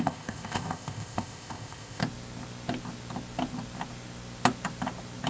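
Master Lock dial combination padlock being turned slowly with its shackle pulled up, giving faint, irregular clicks as the dial bumps past the numbers under tension; one louder click about four and a half seconds in.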